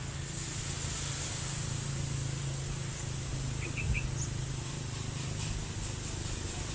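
Outdoor ambience: a steady low hum and a faint high insect-like buzz, with a few short bird chirps about three and a half seconds in.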